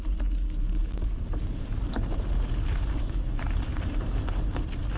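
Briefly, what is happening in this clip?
Mountain bike rolling along a gravel trail: the tyres crunch and crackle over loose stones over a steady low rumble.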